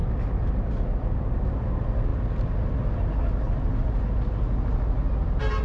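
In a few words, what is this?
traffic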